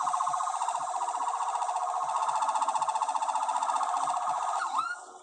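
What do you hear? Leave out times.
Ambulance siren.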